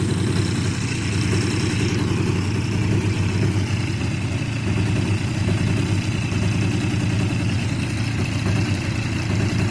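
Desert Aircraft DA-70 twin-cylinder two-stroke gas engine on a 120-inch RC Turbo Bushmaster, fitted with a canister muffler, idling steadily on the ground with its propeller turning.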